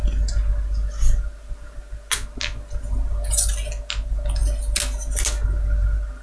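Washi tape pulled off its roll in one short pull near the start, then scattered light clicks and taps as the strip is handled and pressed onto a hard desktop.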